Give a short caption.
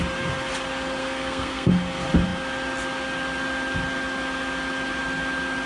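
Bee vacuum's motor running with a steady hum. A few dull knocks break in.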